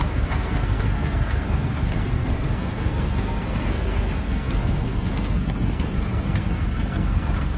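The engine of a 1938 Sears Economy tractor running steadily, heard close up, with a rapid, even low pulse.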